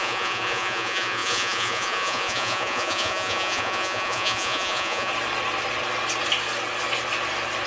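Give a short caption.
Overhead rain shower running steadily, water spraying and splattering with small scattered drips, over a faint steady hum.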